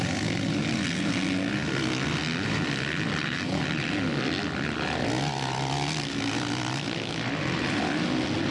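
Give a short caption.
Several motocross bikes racing, their engines overlapping and revving up and down as the riders accelerate and shift through the track.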